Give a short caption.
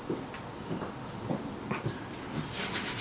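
A steady high-pitched insect trill, typical of crickets, with a few light knocks and clicks scattered through it.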